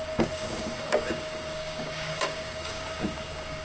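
A few scattered knocks and clicks, one a little past the middle louder than the rest, as a person climbs out of an aircraft's access hatch, bumping against the panel and step. A steady hum runs underneath.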